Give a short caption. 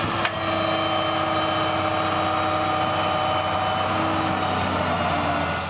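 1997 GMC C7500 digger derrick truck's engine running steadily while powering its hydraulic auger. Its hum steps in pitch a few times.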